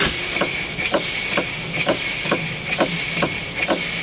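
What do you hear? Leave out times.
Brass overhead-crank model steam engine running on compressed air: a steady rhythm of exhaust puffs with a hiss.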